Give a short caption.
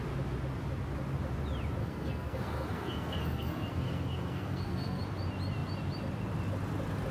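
Steady city traffic noise, with small birds chirping in a tree above it.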